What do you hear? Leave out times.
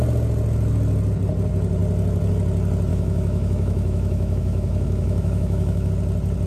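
A 2021 Ram 1500 Rebel's 5.7-litre Hemi V8 cold-starting through a muffler-delete exhaust.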